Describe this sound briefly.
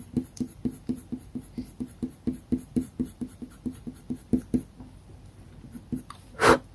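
Colour pencil shading on hot-press watercolour paper with light pressure.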